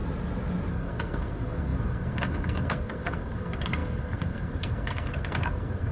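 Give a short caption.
Computer keyboard keys and mouse buttons clicking now and then, scattered single clicks over a low steady hum.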